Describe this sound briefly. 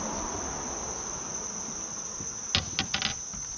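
A steady high-pitched insect chorus from the shoreline trees.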